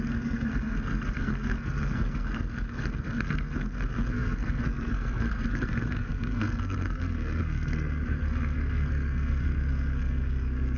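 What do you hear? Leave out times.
Snowmobile engine running steadily at cruising speed over a constant rushing noise.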